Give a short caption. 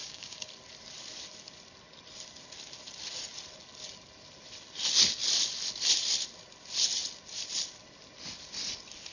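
Dry fallen leaves rustling and crunching and a canvas shelter sheet being handled as it is pitched over a log, in irregular bursts.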